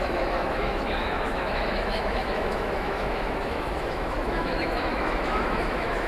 Austin, Texas State Capitol, Third Floor under the dome
USA, Texas, Austin, Capitol, Dome, binaural